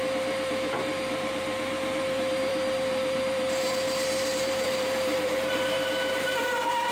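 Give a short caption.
Lumberjack BS254 10-inch bandsaw running with a steady hum.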